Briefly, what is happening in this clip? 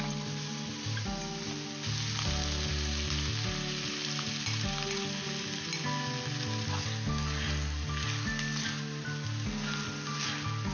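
Cabbage and chicken breast sizzling in a frying pan as they are stir-fried.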